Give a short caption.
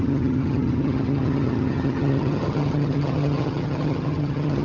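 Honda Forza 300 scooter's single-cylinder engine pulling under throttle.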